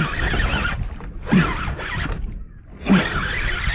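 Fishing reel being wound in short bursts, about one every second and a half, as a hooked fish is pumped up from the bottom.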